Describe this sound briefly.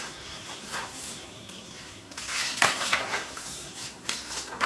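Paper sheets and book pages being handled and turned, a few faint short rustles.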